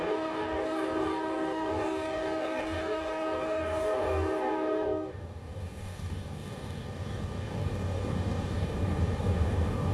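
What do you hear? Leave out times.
Multi-chime air horn of a freight train led by two GE Dash 9-40CW locomotives. It sounds one long blast.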